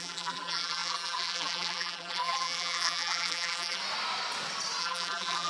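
Volleyball rally in a gym: the ball struck on a pass and a set, sneakers squeaking on the court, over a steady din of voices and shouts from players and spectators.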